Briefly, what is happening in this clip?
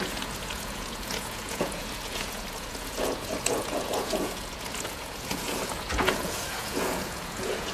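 Mushroom sauce with Dijon mustard simmering and sizzling in a cast-iron Dutch oven while a wooden spatula stirs it. The spatula scrapes through the sauce and makes light taps against the pot.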